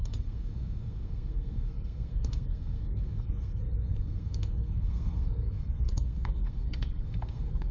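Computer mouse clicking a few times, single sharp clicks spaced irregularly a second or two apart, over a steady low hum.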